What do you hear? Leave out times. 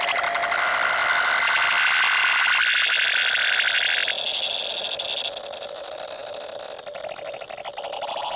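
Heavily distorted, digitally processed audio.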